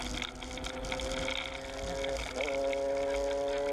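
Steady engine drone of a nearby motor vehicle over low wind rumble on the bike-mounted microphone. The engine note briefly shifts in pitch a little over halfway through, then holds louder.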